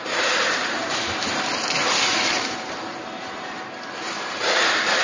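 Soft rustling and handling noise, which dies down in the middle and swells again near the end.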